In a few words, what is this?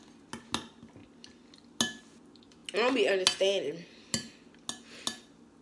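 spoon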